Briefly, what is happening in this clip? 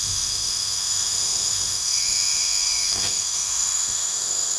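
Electric tattoo machine with a cartridge needle buzzing steadily with a high whine as it lines the skin.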